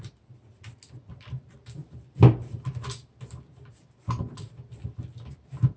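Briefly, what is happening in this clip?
Light clicking of small metal tools on a rifle.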